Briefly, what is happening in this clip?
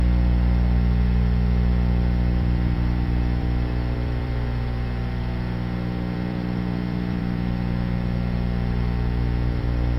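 Steady electrical mains hum, a stack of low droning tones, slowly swelling and fading in loudness with no other sounds on top.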